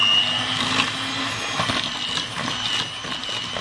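Electric hand mixer running steadily with a high motor whine, its beaters creaming butter and sugar together.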